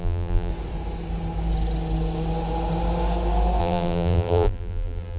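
A motor running steadily with a loud, even hum, then sagging in pitch as it winds down and stopping abruptly near the end.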